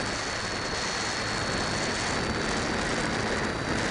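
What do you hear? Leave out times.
Electric motor and propeller of an Easy Glider RC model airplane, heard from a camera on board in flight: a steady high whine that drifts slightly in pitch, under a constant rush of wind on the microphone.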